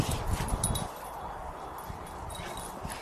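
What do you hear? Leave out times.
A Bullmastiff and a French Bulldog puppy playing and scuffling.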